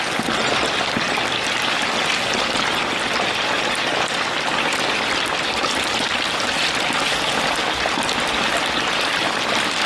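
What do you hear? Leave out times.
Chicken wings deep-frying in hot oil in Dutch ovens: a steady, dense sizzle full of small crackling pops.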